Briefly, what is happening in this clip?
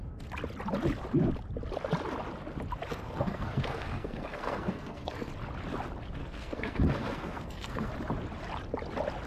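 A kayak being paddled.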